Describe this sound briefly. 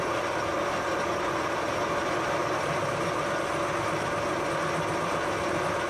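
Metal lathe running steadily with its chuck spinning while a boring bar bores out a bearing housing: a constant machine hum with several steady tones, unchanging throughout.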